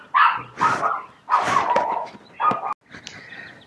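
A dog barking faintly, about five short barks in the first three seconds.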